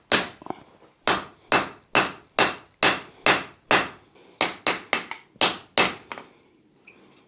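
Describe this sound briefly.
Blacksmith's hand hammer striking a hot steel bar on the anvil face.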